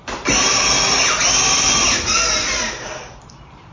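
Battery-powered Paw Patrol fire truck ride-on toy driving across a hard floor: its electric motor and gearbox whir, starting shortly in, running about three seconds with the pitch shifting as it moves, then fading out.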